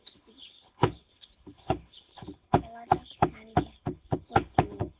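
A cleaver chopping onion on a wooden cutting board: a string of sharp knocks, a few spaced strikes at first, then quicker strokes of about three a second.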